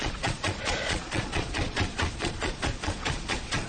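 A felting needle stabbing over and over into a rolled wad of wool on a burlap felting pad, making a fast, even run of faint ticks, about six or seven a second.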